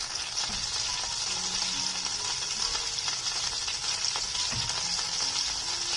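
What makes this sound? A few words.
boiling soup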